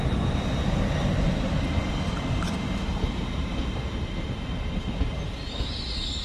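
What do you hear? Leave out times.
Lumo Class 803 electric multiple unit passing close by with a steady rumble of wheels on rail.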